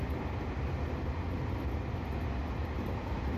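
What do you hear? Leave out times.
Seibu 2000 series electric train running at speed, heard from inside the driver's cab: a steady low rumble of wheels on rail and running gear, with no change through the stretch.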